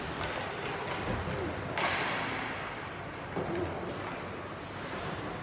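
Ice hockey rink ambience: skates scraping the ice, sticks clacking and faint voices in the hall, with one sharp bang from the play about one and a half seconds in that rings on briefly.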